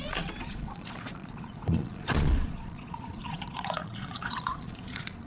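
Water poured into a drinking glass, a brief rising liquid tone near the start, followed about one and a half seconds in by two sharp knocks that are the loudest sounds.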